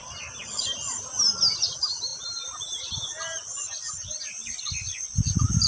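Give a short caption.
Birds chirping and trilling, many short calls overlapping, over a steady high-pitched drone.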